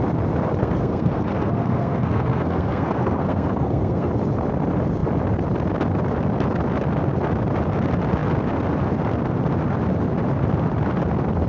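Steady wind noise buffeting the microphone of a phone on a moving motorcycle, blending with the sound of the ride.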